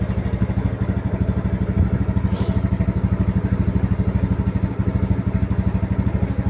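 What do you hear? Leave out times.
Honda Scoopy automatic scooter's single-cylinder four-stroke engine idling steadily, with an even, rapid pulse.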